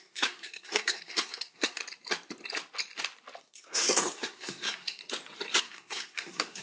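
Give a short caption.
Close-miked eating sounds: a person chewing and crunching spicy cubed radish kimchi (kkakdugi) with pork bone soup, with rapid, irregular wet mouth clicks throughout.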